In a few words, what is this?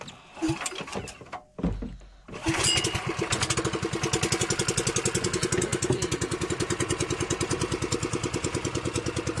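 boat engine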